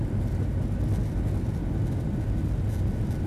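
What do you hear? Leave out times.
Boeing 737-800's CFM56-7B turbofan engines heard inside the cabin from a window seat over the wing.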